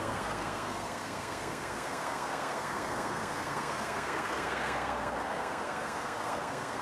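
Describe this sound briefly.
Aquarama Stargate S111 R car wash gantry running over a car, with a steady machine hum and water spraying.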